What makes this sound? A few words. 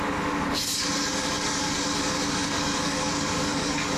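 machine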